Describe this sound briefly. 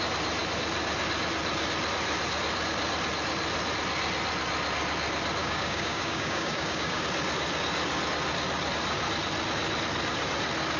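Heavy mining machinery running steadily: the constant low drone of a large haul truck's diesel engine beside a working rope shovel, with no distinct knocks.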